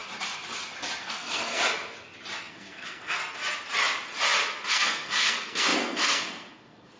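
Repeated rasping strokes of something being rubbed by hand, about two a second, growing louder in the second half and stopping shortly before the end.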